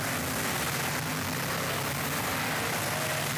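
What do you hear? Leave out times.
Race car engines running together in a steady, loud drone, their pitches wavering up and down.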